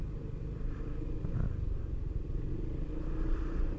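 Yamaha X-Max 250 scooter being ridden down a steep mountain road: a steady low rumble of its engine and the ride.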